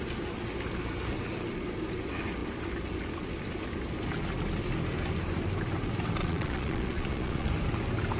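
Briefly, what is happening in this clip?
Chicken deep-frying in a kadai of hot oil, the oil bubbling and sizzling steadily over a steady low rumble.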